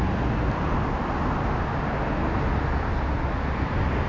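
Steady street traffic noise with a low rumble. A faint high-pitched whine comes in about three seconds in.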